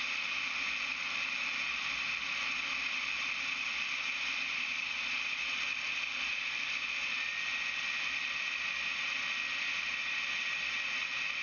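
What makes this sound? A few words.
RC jet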